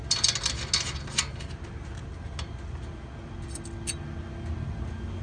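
Light metallic clicks and ticks as a cap nut and its washers are turned onto the end of a generator's steel wheel axle by hand, most of them in the first second and a half, with a few more about four seconds in.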